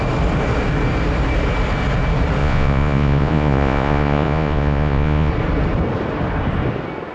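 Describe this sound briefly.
Airbus A319 jet engines spooling up to takeoff thrust.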